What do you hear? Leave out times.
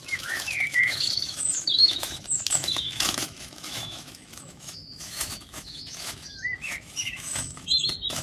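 Plastic packaging and a cardboard box rustling and crinkling as an inflatable ring is unpacked.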